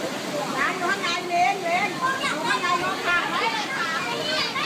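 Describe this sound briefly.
A crowd of young children chattering all at once, a loud, continuous hubbub of overlapping voices with no pauses.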